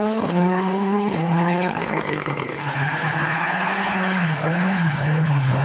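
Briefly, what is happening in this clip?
Rally cars at speed, one after another, including a Ford Fiesta rally car and an Audi Quattro. The engines rev hard and drop back again and again through gear changes and corners, with some tyre noise.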